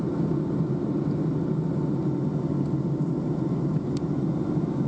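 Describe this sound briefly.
Steady low rumble of engine and airflow noise inside a Boeing 757-200's cabin in flight, heard at a window seat.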